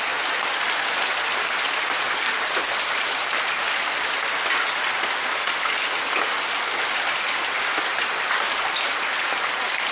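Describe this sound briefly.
Steady rain falling: an even hiss with many separate drops tapping at irregular moments.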